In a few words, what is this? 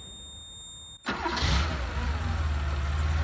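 car engine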